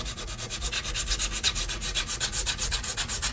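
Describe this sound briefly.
Hand scrubbing of a copper printmaking plate with an abrasive, rapid back-and-forth strokes taking imperfections off the surface. The rubbing runs steadily, with a few brief pauses.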